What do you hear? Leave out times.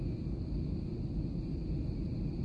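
Jet airliner cabin noise in flight: the steady drone of the engines and rushing air heard inside the cabin.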